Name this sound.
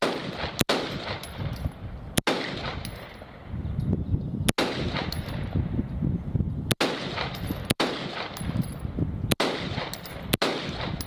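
rifle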